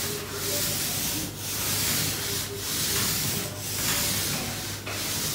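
A paint roller on an extension pole rolling paint across a ceiling: a faint, noisy swish in about six strokes, roughly one a second, with a low steady hum underneath.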